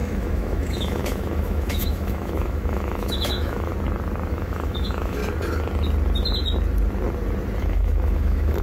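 Young tabby kitten purring while being stroked, a steady low rumble that grows a little stronger past the middle.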